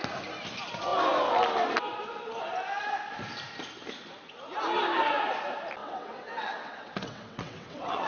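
Futsal match in an indoor sports hall: indistinct shouts from players and spectators, loudest about a second in and again around five seconds, with the sharp knocks of the ball being kicked and bouncing on the hard floor.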